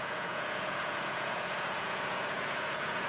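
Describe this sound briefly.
Steady drone of idling diesel railcars at a station platform.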